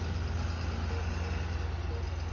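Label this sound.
truck engine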